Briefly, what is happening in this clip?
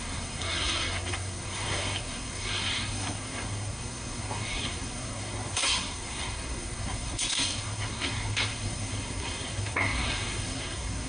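A socket on a long extension clinking and knocking against metal as it is worked onto the top starter bolt of a truck.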